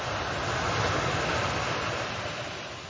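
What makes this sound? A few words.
ocean wave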